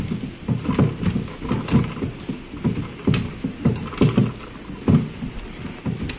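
Plastic chair leg being screwed by hand onto a threaded plastic joint: the plastic creaks and clicks in short repeated bursts, a few times a second, as it turns stiffly.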